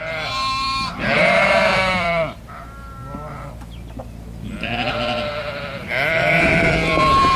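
Sheep bleating, about five wavering calls in a row. The loudest come around one and a half seconds in and again near the end.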